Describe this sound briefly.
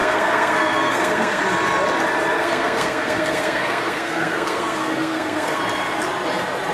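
Scale RC trucks running on a dirt construction layout, a steady mechanical drive noise with some whine, over a background of people's voices.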